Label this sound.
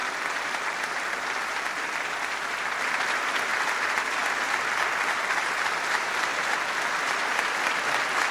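applause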